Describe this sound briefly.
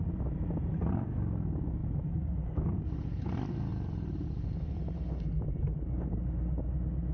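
Harley-Davidson Road Glide Special's Milwaukee-Eight 114 V-twin running at low road speed.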